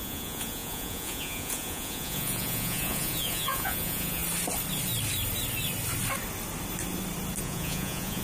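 A chicken clucking, a cluster of short falling calls through the middle. A few sharp snaps come from cassava leaf stems being picked by hand.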